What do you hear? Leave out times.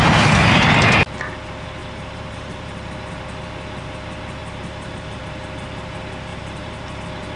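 M777 towed 155 mm howitzer firing.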